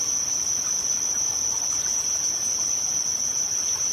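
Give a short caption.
A steady, high-pitched shrill tone that holds one pitch throughout, over a soft even hiss with a few faint scattered clicks.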